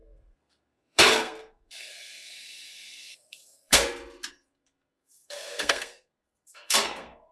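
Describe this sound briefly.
Steel parts of an SA-26 submachine gun being handled, tooled and set down: a series of separate metallic clinks, knocks and scrapes.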